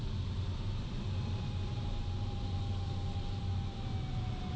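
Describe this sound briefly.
Steady rush of air and a low engine drone inside a glider cockpit on aerotow behind a Piper Pawnee tow plane.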